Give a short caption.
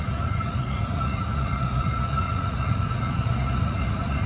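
Approaching freight train's lead GE diesel locomotives working hard at full throttle (notch 8) up a grade, a steady low rumble that grows louder as they near.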